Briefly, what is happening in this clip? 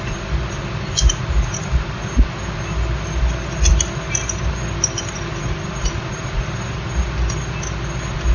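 Small, sharp metallic clicks and clinks, scattered and irregular, as the brass terminal screws and plastic parts of a 30-amp twist-lock plug are handled while wires are fitted into it. A steady low hum runs underneath.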